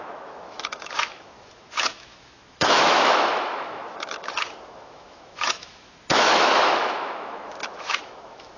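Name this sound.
handgun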